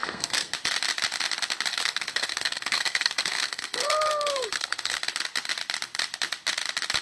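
Ground fountain firework spraying sparks: a dense crackling hiss that starts about half a second in and cuts off just before the end. A brief rising-and-falling tone sounds about halfway through.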